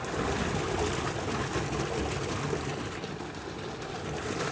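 Titan TTB583PMP sump pump running flat out in a water butt, its discharge water gushing out loudly. It stops suddenly about four and a half seconds in.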